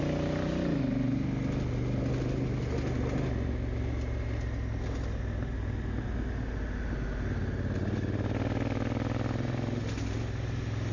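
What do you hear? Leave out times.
Honda Africa Twin's parallel-twin engine pulling the motorcycle along a gravel track.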